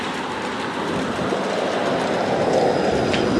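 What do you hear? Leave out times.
Trolleybus approaching and passing close by, its running and tyre noise growing steadily louder as it nears.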